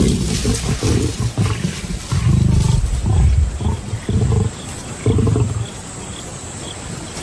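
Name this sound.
lion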